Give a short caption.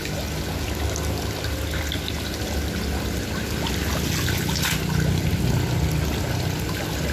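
Water pouring and trickling steadily into a concrete koi pond, over a low steady hum, with three short sharp clicks along the way.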